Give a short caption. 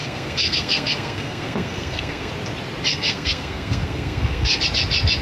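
Cisticola (cici padi) calling.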